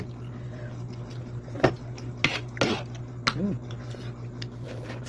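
A knife and oyster shells clicking and scraping against a cutting board and plates, with about four sharp clicks in the middle. A steady low hum runs underneath.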